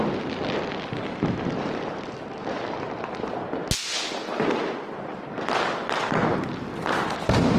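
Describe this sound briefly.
Small paper-wrapped throw-down pop crackers (Chinese 'lahsun') bursting on concrete.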